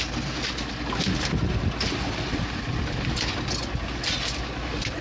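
Scattered sharp clicks and knocks as a rock lobster pot and the lobsters inside it are handled on the side of a boat, over a steady low rumble.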